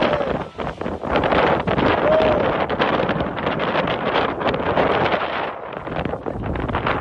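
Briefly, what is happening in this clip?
A geyser erupting in a burst of steam from its pool, mostly buried under heavy wind buffeting the phone's microphone.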